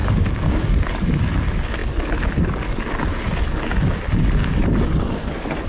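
Mountain bike rolling over rough trail: steady tyre noise on dirt and gravel, with frequent small knocks and rattles and a louder thump about five seconds in.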